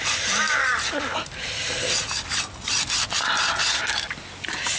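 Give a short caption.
A large kitchen knife sawing and chopping through the crisp, charred skin and meat of a grilled pig head, with irregular rough scraping strokes and clicks.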